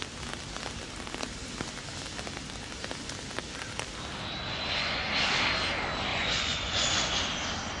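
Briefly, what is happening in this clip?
Pilatus PC-24's Williams FJ44 turbofans running at close range: a loud, steady high whine over a low rumble.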